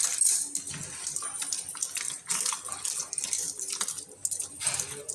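Hand squishing and kneading a thick, wet batter of ground rice and gram flour in a glass bowl: irregular soft squelches and little wet clicks.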